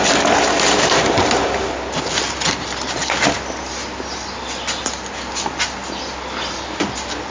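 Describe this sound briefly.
Handling noise: scattered rustles, clicks and knocks of plastic, foam and cardboard being moved about by hand.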